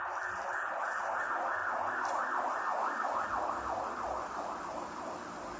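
A siren sounding in fast repeated rising sweeps, about three a second, loudest midway and weakening near the end.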